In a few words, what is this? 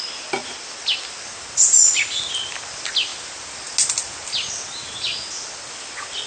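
outdoor ambience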